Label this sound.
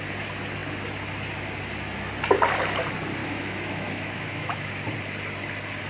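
fish splash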